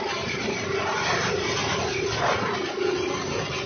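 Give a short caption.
Big-article plastic scrap grinder running and grinding plastic scrap: a steady machine hum under a rough, uneven crunching noise.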